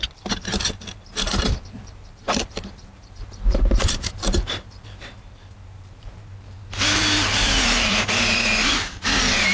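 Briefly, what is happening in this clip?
Cordless drill boring into a cedar cant to free an embedded nail that will not come out. It runs in short spells.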